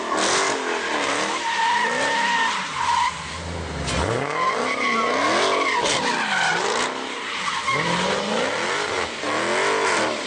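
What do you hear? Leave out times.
Supercharged 6.2-litre HEMI V8 of a Dodge Charger Hellcat revving up and down again and again during a burnout, its rear tyres squealing as they spin on the asphalt.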